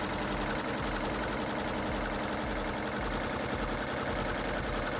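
15-needle commercial embroidery machine running, its needle stitching rapidly into a hooped garment with a fast, even mechanical clatter at a steady level.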